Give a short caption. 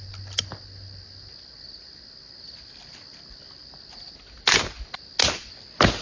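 Dry sticks snapped by hand for a campfire.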